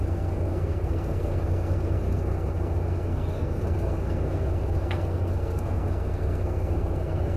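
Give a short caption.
Fishing boat's engine running steadily, a low, even drone.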